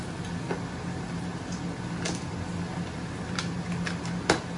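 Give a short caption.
Handling of a cardboard Pringles can and its plastic lid: scattered light taps and clicks.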